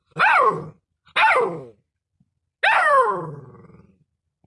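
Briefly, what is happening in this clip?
Puppy giving a series of six short bark-like yelps, each falling in pitch.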